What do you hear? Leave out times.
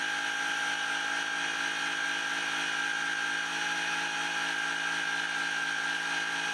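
Countertop blender motor starting up and running steadily while blending a thick paste.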